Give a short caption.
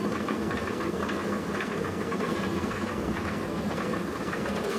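Water-driven millstone running and grinding grain.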